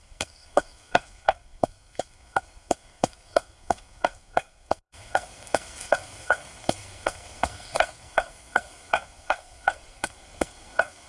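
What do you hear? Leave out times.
Wooden pestle pounding salt and black peppercorns in a tall wooden mortar.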